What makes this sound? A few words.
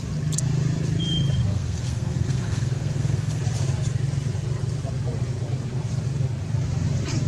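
vehicle engine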